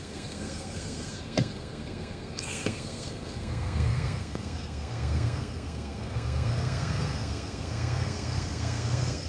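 Diesel engine of a Neoplan Skyliner double-deck coach running with a deep rumble. From about three and a half seconds in it is revved in a series of swells about a second apart, showing off its grunt.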